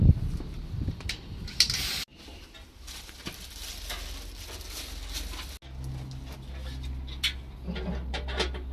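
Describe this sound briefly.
Metal barbecue panels and parts being handled and fitted, with scattered knocks and clicks.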